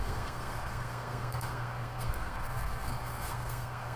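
A few light clicks of a computer mouse, two close together about one and a half seconds in and more near the end, over a steady low electrical hum.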